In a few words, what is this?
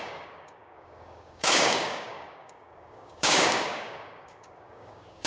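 pistol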